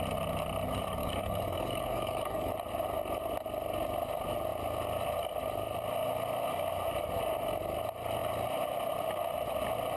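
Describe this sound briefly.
Off-road ATV engine running at low trail speed, its low rumble rising and falling steadily.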